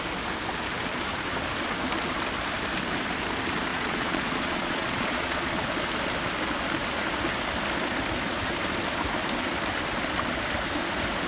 Washington Park, South Doctor Martin Luther King Junior Drive, Chicago, IL, USA - fountain